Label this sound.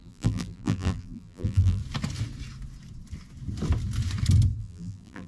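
boat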